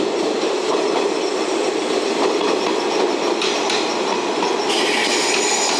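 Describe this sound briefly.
JNR 381-series limited express train running past along a station track.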